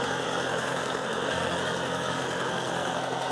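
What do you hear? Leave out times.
Mahindra tractor's diesel engine running steadily while the tractor works in deep mud on a tow rope.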